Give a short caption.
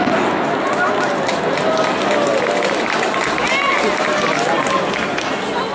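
Fireworks barrage finale.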